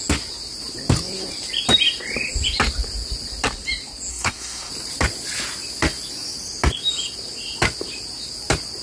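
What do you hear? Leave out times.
Insects droning steadily in a high, even tone.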